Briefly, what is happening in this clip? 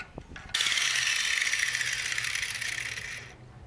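Clanks and clicks of steel parts and tools being handled.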